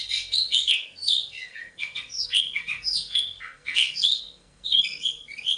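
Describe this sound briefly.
Asian pied starling (jalak suren) singing energetically and without pause: a varied stream of whistles, chattering runs and harsh notes, with short bursts of rapid clicking.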